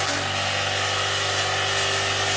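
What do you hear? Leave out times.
Petrol brush cutter running steadily while cutting long grass.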